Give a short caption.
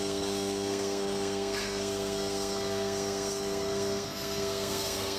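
Steady drone of a truck engine and hydraulic pump powering a Palfinger PK32080 articulating crane while its boom is being operated.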